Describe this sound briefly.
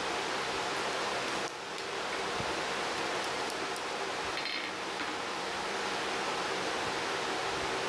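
Steady rushing noise of a running forge with a faint hum under it, and a few light metallic clinks as tongs, pliers and hammer touch the anvil.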